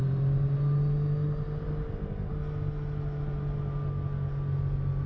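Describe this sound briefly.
Yamaha Tracer 900's three-cylinder engine under way, heard from the rider's position over a steady rush of wind and road noise.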